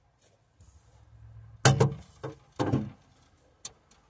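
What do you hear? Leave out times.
Metal parts of an electric window regulator and motor knocking and clicking as they are handled and offered up inside a car door.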